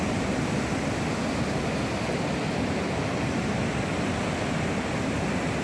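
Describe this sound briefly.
Whitewater rapids of the Kootenai River at low water, pouring over rock ledges: a steady, loud, unbroken rushing of water.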